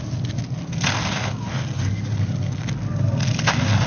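Hands crushing and crumbling a dry, packed lump of dusty earth, giving crunchy, gritty crumbling in two main spells: about a second in, and again near the end with a sharp crack. A steady low hum runs underneath.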